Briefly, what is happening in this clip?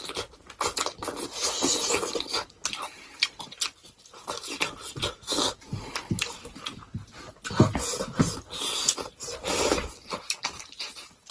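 Close-up eating sounds of two people eating rice and pork curry with their hands: chewing and lip-smacking, a rapid run of short wet clicks and smacks throughout.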